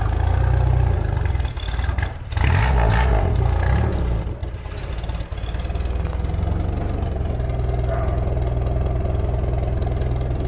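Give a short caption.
Chevrolet Opala's engine running as the car is driven out of the garage.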